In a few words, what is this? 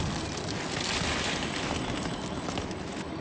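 RC car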